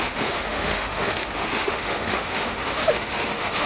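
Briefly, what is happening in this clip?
A large soap-soaked loofah squeezed by hands in thick foam.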